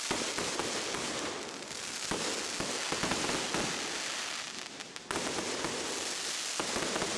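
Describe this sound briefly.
1.3G 'Meteor Shower' fireworks cake firing a continuous barrage: dense rapid popping and crackling from overlapping aerial bursts, with several sudden louder surges.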